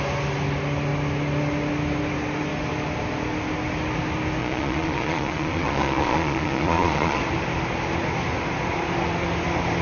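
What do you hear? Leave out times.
Seibu 2000-series electric train running, heard inside the passenger car: hum tones from its field-chopper-controlled traction motors that slowly shift in pitch, over wheel-and-rail rumble.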